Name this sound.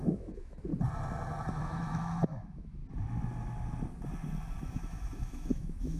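RC boat motor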